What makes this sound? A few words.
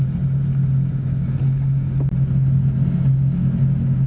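car engine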